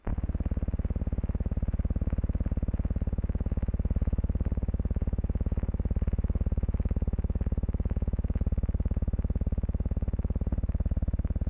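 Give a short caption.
A steady low drone with a hiss on top, starting abruptly and holding at an even level throughout.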